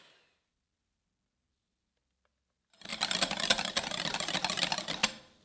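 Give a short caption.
Cuisinart electric hand mixer beating egg whites into stiff meringue, its motor whining steadily.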